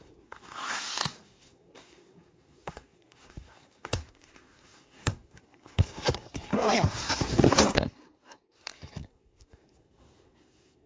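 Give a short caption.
Hands handling loose DVD discs: a string of sharp clicks and clacks as the discs knock together, mixed with irregular rustling.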